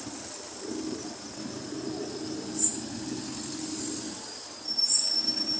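Street traffic, with car and van engines running in slow, congested traffic. Two short high-pitched chirps about two and a half and four and a half seconds in stand out above the hum, and a thin, steady high tone sounds over the last second or so.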